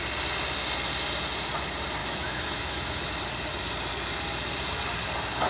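Kobelco crawler excavator's diesel engine running steadily while it works the boom and bucket, a constant drone under a high hiss, with a few short knocks near the end.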